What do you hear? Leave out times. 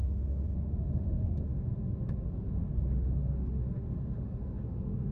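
Car driving, heard from inside the cabin.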